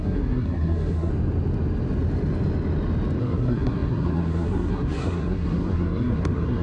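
Steady rumble of a vehicle driving along a road, tyre and engine noise with no changes in speed.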